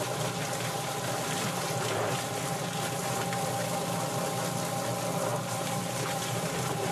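Yardbird drum chicken plucker running: its motor spins the rubber-fingered plate with the water spray on, a scalded chicken tumbling against the fingers as its feathers are stripped. A steady hum and whine under a hiss of spraying water.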